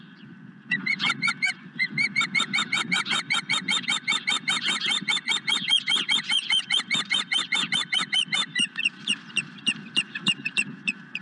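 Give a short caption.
Osprey calling.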